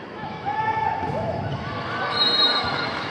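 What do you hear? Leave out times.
Indoor volleyball rally in a large, echoing sports hall: ball hits and short shoe squeaks on the court floor over steady crowd noise and players' shouts.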